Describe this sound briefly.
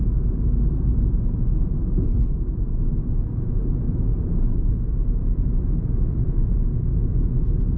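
Steady low road and tyre rumble inside the cabin of a car driving at expressway speed, with a few brief knocks at intervals.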